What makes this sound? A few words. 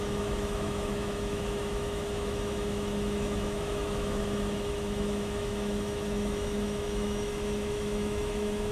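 race car engine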